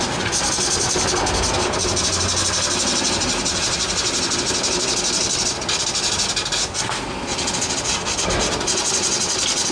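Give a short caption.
Promarker alcohol marker nib rubbing across paper in continuous colouring strokes, blending yellow ink, with a few brief pauses between strokes.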